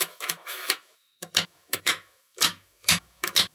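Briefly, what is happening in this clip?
Small neodymium magnet balls clicking sharply as they snap together, in quick runs of single clicks, between stretches of softer rattling as slabs of balls are slid and pressed into place on a tabletop.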